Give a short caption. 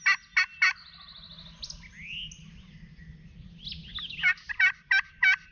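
Turkey yelping in three runs of about ten quick notes each, the hunter calling to draw a tom in.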